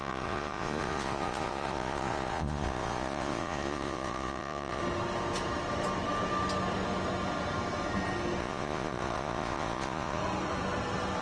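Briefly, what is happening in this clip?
Steady cabin hum inside an Airbus A321-200 airliner before takeoff.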